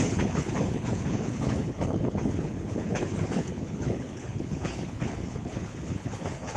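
Electric multiple-unit (EMU) suburban train running, heard from its open doorway: a steady rumble from the coach with the wheels clattering irregularly over rail joints and points.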